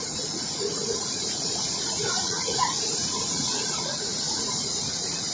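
Spillway discharge: a huge jet of water rushing out of a steep chute and crashing into a cloud of spray, heard as a steady, unbroken hiss.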